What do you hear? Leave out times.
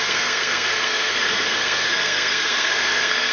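Belt grinder sanding a steel axe head: a loud, steady abrasive hiss.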